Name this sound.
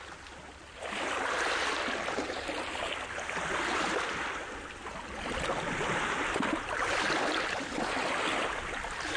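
sea waves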